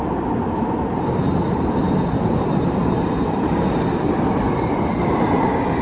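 Light-rail trolley approaching through a tunnel into an underground concrete station, a steady rumble of wheels on rail that grows slowly louder and echoes off the walls. A faint high squeal rises over it from about a second in.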